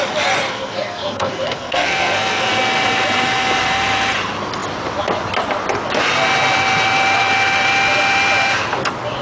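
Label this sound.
cordless drill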